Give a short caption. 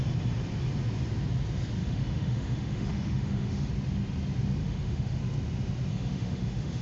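City traffic heard from inside a car: a steady low rumble of engine and road noise.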